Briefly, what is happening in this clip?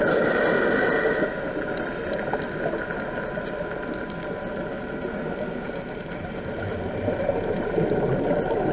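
Underwater sound on a scuba dive.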